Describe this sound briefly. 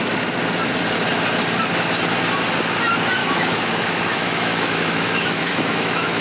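Crawler bulldozer's diesel engine running steadily as the dozer pushes a fire line through soil and leaf litter.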